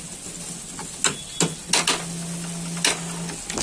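Epson L805 inkjet printer switched on and starting up: a run of sharp mechanical clicks from the carriage mechanism, with a low motor hum for about a second and a half in the middle, as the print head moves out of its parked position.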